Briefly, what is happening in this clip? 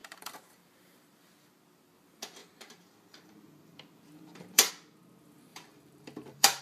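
Hoover C2818 tub vacuum's plastic motor head being seated on its steel bucket and the wire toggle clips snapped shut.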